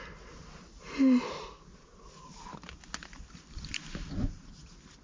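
A short breathy snort from a person about a second in, followed by faint rustling and a few small clicks of movement.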